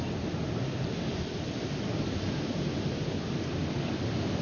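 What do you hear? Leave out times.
Ocean surf washing on the beach, mixed with wind rumbling on the microphone: a steady, loud rushing noise.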